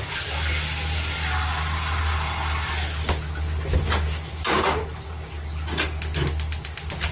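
Kitchen tap running water into a small saucepan at the sink, then a couple of clanks of the pot, the second one loud, about four seconds in. Near the end comes a quick run of light clicks, over a steady low hum.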